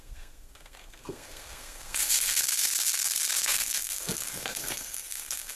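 Mustard oil and water boiling in a new stone pot that is being cured before its first cooking. A loud sizzling hiss swells about one and a half seconds in and eases after a second or two, followed by scattered crackling pops.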